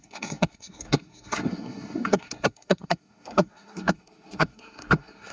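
A pen stylus tapping and scraping on a tablet screen during handwriting: a series of sharp clicks, about two a second, with faint scratching between them.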